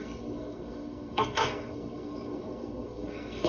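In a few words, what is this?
spoon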